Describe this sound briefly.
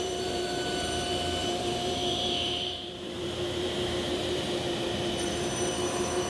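Table saw running and cutting boards: a steady motor whine with the hiss of the blade in the wood.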